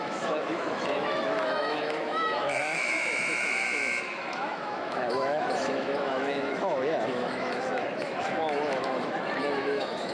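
Gymnasium scoreboard buzzer sounding one steady, high-pitched tone for about a second and a half, a few seconds in, marking the end of a timeout. Crowd talk in the gym runs throughout.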